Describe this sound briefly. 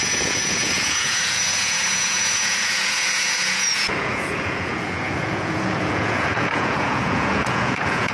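Electric orbital sander running with a steady high whine while sanding a wooden knife-handle scale.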